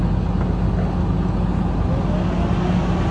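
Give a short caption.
Edison Motors diesel-electric semi truck running as it drives up onto a lowboy trailer: a steady low hum.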